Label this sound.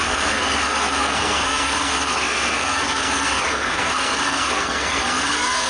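chainsaw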